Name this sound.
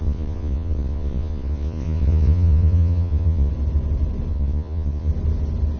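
vehicle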